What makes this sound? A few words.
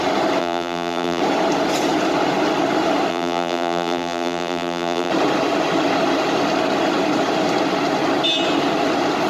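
road milling machine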